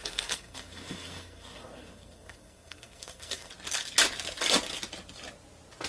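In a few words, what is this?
card pack wrapper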